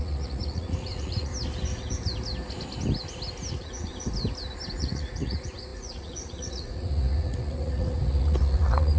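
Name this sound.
crossing bell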